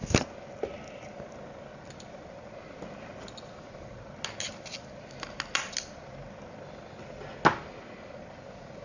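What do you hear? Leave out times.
Small steel parts of a dismantled VW ALH TDI pump-injector (springs, shims, pins and the injector body) clicking and clinking as they are handled and set down on cardboard. The clicks come singly and in short clusters.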